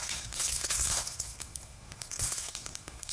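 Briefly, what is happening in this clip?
Foil trading-card pack wrapper being torn open and crinkled by hand.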